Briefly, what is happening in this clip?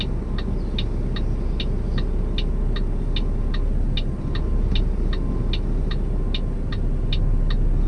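Truck cab sound: the engine runs as a steady low rumble.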